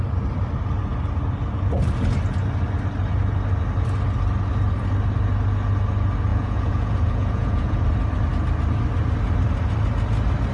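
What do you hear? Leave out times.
Steady low rumble of a truck's engine and tyres at highway speed, heard from inside the cab.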